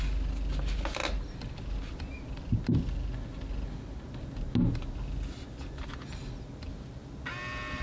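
Hands handling a small plastic Instax Mini Link photo printer, with low rubbing noise and two dull thumps about two seconds apart. Near the end a set of steady held tones starts.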